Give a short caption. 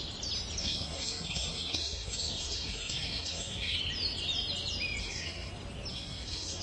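Many small birds chirping at once, a dense run of short, high, falling chirps that overlap without pause, faint, over a steady low hum.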